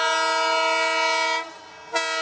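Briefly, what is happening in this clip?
Locomotive air horn sounding two long blasts.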